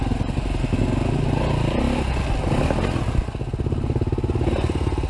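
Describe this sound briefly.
2013 Husqvarna TE310R dirt bike's single-cylinder four-stroke engine running on a slow trail ride, its revs rising and falling repeatedly with the throttle.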